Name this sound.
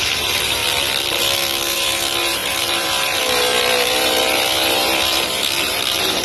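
power tool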